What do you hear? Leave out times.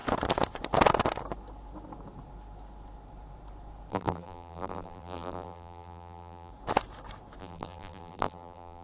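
Handling noise: irregular clusters of crackling clicks and scrapes as a webcam and a small plastic diagnostic interface with its USB cable are moved about on a desk, over a steady low hum.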